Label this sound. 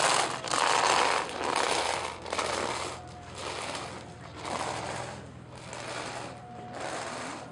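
footsteps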